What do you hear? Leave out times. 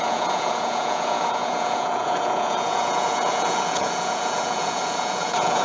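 Drill press running with a steady motor hum while a twist bit drills through a high-carbon steel knife blank.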